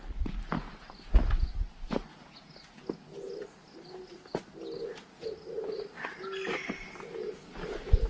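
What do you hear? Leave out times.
Birds chirping and calling in mountain forest.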